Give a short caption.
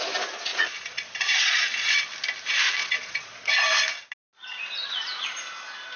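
Hands mixing pieces of fish in a spice paste, giving wet rustling and clinking in uneven bursts.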